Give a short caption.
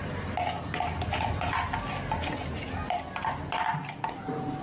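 Metal spoon scraping cake batter out of a plastic bowl into a mug: a run of irregular taps and scrapes, many with a short ring.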